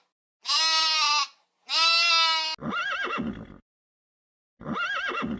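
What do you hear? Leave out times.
Two sheep bleats.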